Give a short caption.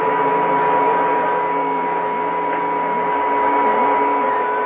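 CB radio receiving an open carrier on channel 28 with no voice on it: steady whistling tones over static hiss.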